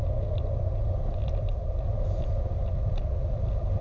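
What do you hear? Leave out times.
Steady wind rush over the bike-mounted camera's microphone and tyre rumble on tarmac from a bicycle moving at speed.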